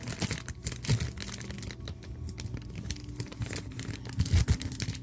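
Air-sealed plastic packaging being crinkled and torn open by hand, a run of irregular crackles, with a dull thump about four seconds in.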